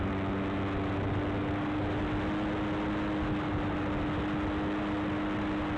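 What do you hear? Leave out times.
RC model plane's motor and propeller heard from a camera on the airframe: a loud, steady drone over a rush of air.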